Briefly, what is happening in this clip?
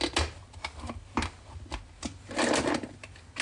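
Scattered knocks and clatters as carrot chunks are handled in a plastic chopper bowl.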